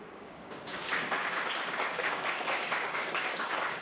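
Audience applauding, breaking out about a second in.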